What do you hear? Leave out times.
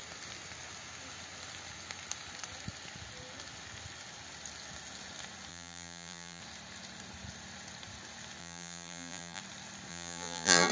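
Diced potatoes sizzling as they fry in an iron kadai.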